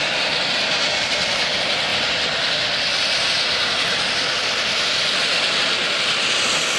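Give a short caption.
A 2-8-0 Consolidation steam locomotive working hard.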